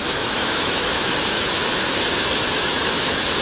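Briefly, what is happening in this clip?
Rushing whitewater of a rocky mountain creek and waterfall, a steady noise of churning water.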